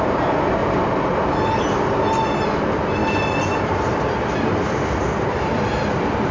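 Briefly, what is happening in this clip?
Hong Kong MTR M-Train electric metro train running through a tunnel, heard from inside the passenger car: a steady, even rumble of motors and wheels on the track.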